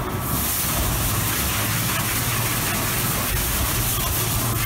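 Board duster rubbing chalk off a chalkboard: a steady scrubbing hiss that comes in about half a second in.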